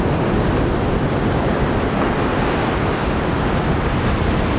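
Steady noise of ocean surf breaking and washing over a rocky shore, with wind buffeting the microphone.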